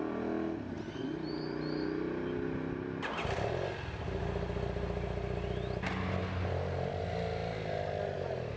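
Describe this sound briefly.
Large-displacement motorcycle engines idling, revving and pulling away, their pitch rising and falling with the throttle, in a run of short clips with abrupt cuts between them.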